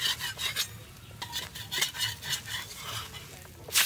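A metal spatula scrapes again and again under a besan chilla on a hot tawa, working it loose to flip it. Near the end the chilla is turned onto the hot tawa and a loud burst of sizzling breaks out and carries on steadily.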